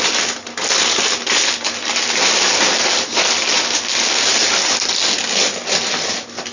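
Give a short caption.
Plastic and paper dressing packaging crinkling as it is handled with gloved hands.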